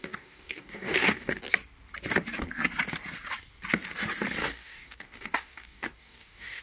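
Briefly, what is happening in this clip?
Packaging being handled during an unboxing: the cardboard box of an angle grinder, the pages of a paper manual and a plastic bag around a part rustling, crinkling and scraping in irregular bursts with sharp clicks.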